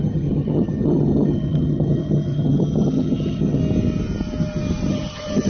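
Strong wind buffeting the microphone with a gusting rumble. Behind it is the faint, thin whine of the RC F-15's 64 mm electric ducted fan as the jet flies past, its pitch drifting slightly down.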